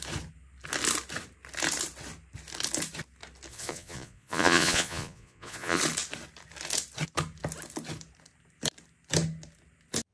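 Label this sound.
slime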